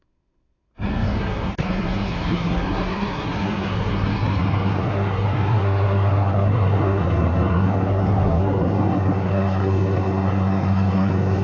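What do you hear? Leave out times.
Helicopter flying overhead, its rotor and engine loud and steady, starting abruptly a moment in; the pitch dips and recovers slightly now and then as it moves.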